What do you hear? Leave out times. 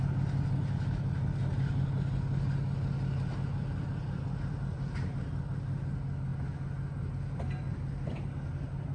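Canadian National diesel switcher locomotive running as it passes.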